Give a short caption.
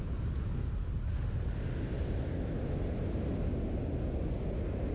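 Ocean surf breaking and washing up a sandy beach, a steady rushing wash that eases off briefly a few times, with wind on the microphone.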